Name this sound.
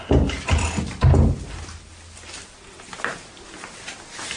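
door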